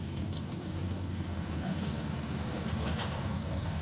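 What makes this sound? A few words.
miniature train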